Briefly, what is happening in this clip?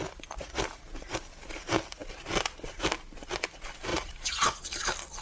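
Hard ice being bitten and crunched between the teeth, close to a lapel microphone: a frozen ice bar broken off in bites and chewed, a rapid, continuous run of sharp cracks and crunches.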